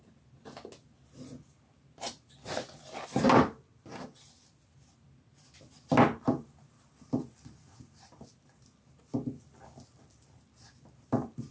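Scattered short knocks and taps of craft materials being handled and set down on a work surface, the loudest about three seconds in.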